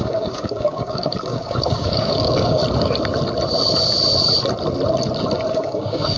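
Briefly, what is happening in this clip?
Scuba diver's breathing heard underwater through a regulator.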